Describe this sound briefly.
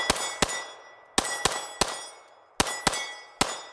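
Eleven shots from a Taran Tactical Sand Viper, a 9mm 1911 pistol, fired in four quick strings of two, three, three and three.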